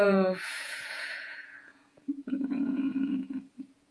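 A woman's voice finishing a spoken word, followed by a fading breath. About two and a half seconds in comes a short, even vocal sound lasting about a second.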